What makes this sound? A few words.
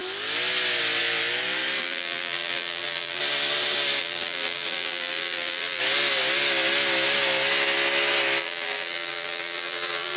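pulling truck engine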